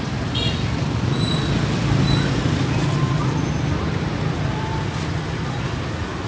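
Steady street traffic noise, with a brief clink about half a second in.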